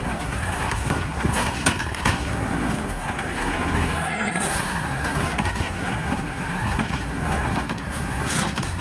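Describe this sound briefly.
Automated side-loader garbage truck's engine running and revving hard as its arm lifts and tips a cart into the hopper, with scattered knocks and clatter of the cart and dumped trash.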